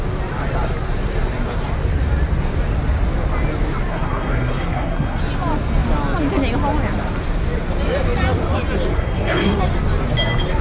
Nanjin Road, Shanghai - soundwalk
walking in the Store shopping district, Walking through the streets of many tourists, Binaural recording, Zoom H6+ Soundman OKM II